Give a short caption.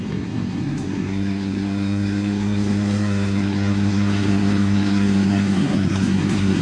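Side-by-side UTV engine running at a steady speed as the vehicle drives up a dirt trail, growing louder as it comes close.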